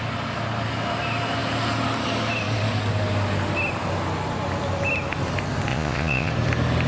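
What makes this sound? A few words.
motorcycle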